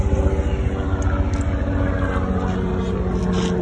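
Live-bait tank's recirculating pump running steadily with a low motor hum, while its spray head churns and bubbles the tank water.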